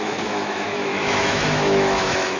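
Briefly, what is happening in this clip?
Supercharged GM LS V8 in a Holden Commodore burnout car, held at high revs with the throttle pumped up and down while the rear tyres spin.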